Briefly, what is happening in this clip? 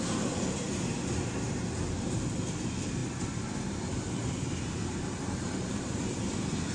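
Double-stack container train's well cars rolling past, a steady rumble of wheels on the rails.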